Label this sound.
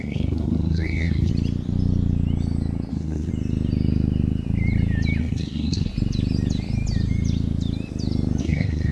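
birds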